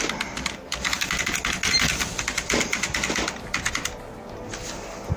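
A computer keyboard key tapped rapidly over and over, from about half a second in for about three seconds, then stopping: a key being hammered during start-up to call up the boot device menu.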